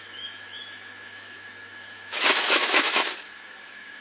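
Dry namkeen mixture of fried peanuts, poha and sev rattling inside a plastic jar as the jar is handled: a dense, crackly rattle of many small clicks lasting about a second, midway through. A bird chirps a few times at the start over a faint steady hum.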